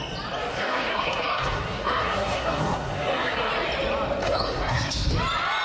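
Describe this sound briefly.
Indoor volleyball rally in a large echoing hall: players call and shout over each other while the ball is struck several times with sharp slaps.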